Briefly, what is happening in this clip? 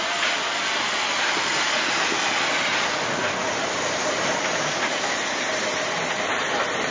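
Steam whistle of ČSD steam locomotive 534.0432 blowing several notes at different pitches.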